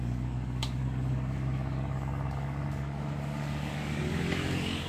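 An engine running steadily at a low, even hum, which shifts and fades near the end.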